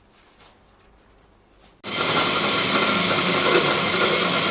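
An electric food chopper switches on about two seconds in and runs steadily at full speed, grinding bread crumb.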